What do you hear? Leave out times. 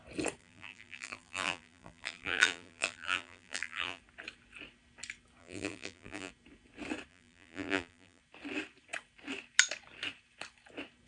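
Close-up crunching and chewing of French Toast Crunch, a crisp sweetened corn cereal, spooned from a bowl: a steady run of sharp, crackly crunches.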